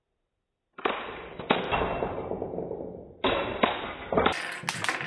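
LEGO blowback rubber band pistol firing several shots, each a sharp plastic clack from the snapping band and the slide, with the LEGO brick targets clattering as they are knocked over on the table. The first shot comes about half a second in, and the shots come faster near the end.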